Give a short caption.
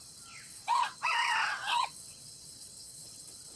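Free-range chickens calling.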